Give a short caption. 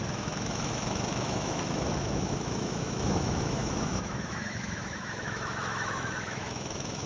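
Go-kart engine running hard on track, heard from the kart itself, rising and falling with the throttle through the corners.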